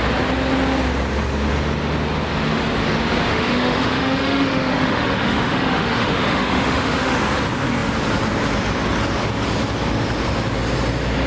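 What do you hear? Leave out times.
Heavy road traffic: lorries, tractor-trailers and cars passing close by, with a steady low engine rumble and engine notes that rise slowly as trucks pull away.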